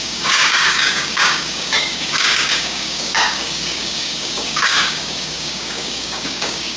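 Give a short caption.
Eating utensils clinking and scraping against small ceramic side-dish bowls as food is picked from them: about half a dozen short, irregular clatters.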